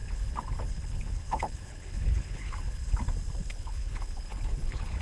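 Open-boat ambience: a steady low rumble of wind on the microphone and water lapping at the hull, with scattered light ticks and knocks.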